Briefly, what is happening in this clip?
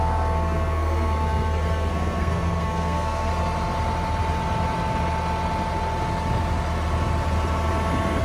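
Engine of a Link-Belt truck-mounted crane idling steadily: a continuous low drone with faint steady higher tones above it.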